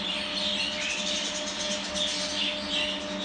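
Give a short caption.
Budgerigar chattering and chirping without a break, with a steady low hum underneath.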